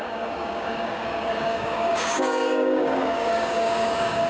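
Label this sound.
train horn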